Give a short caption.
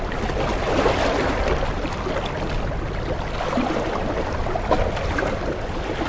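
Sea waves washing in and out among the concrete tetrapods and rocks of a breakwater.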